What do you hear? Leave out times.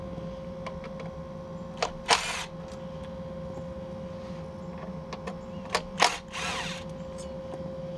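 Cordless driver spinning out the T20 Torx screws that hold the brackets on the sides of a car radio.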